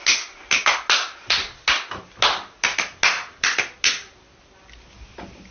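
About a dozen crisp finger snaps in a loose, uneven rhythm, stopping a little past three and a half seconds in.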